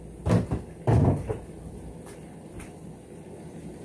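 Two knocks in the kitchen about half a second apart near the start, the second louder, followed by a few faint clicks.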